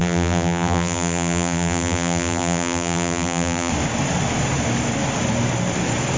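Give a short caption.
Steady rush of a curtain of water pouring down just in front of the phone's microphone, heard from behind the falling water.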